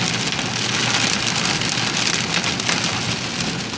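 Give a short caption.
Heavy rain pelting a car's roof and windscreen, heard from inside the cabin as a dense, steady patter of countless drops.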